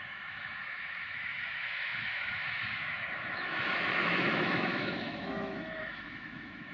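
A vehicle passing, its noise swelling to a peak about four seconds in and then fading away.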